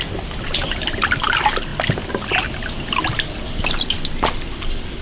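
Raw beef rib chunks are lifted out of a basin of soaking water, with water trickling and dripping off them and scattered small splashes and knocks as they are set into a wicker basket. The ribs were soaked to draw out the blood and are being taken out for blanching.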